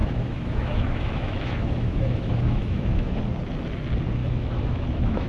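Steady low rumble of wind on the microphone and tyres rolling on asphalt as a bicycle rides along a street.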